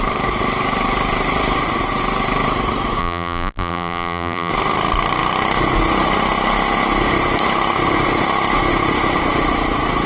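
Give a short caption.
Racing go-kart engine running close to the microphone, its revs rising and falling as the kart laps the track. A few sharp knocks cut through it.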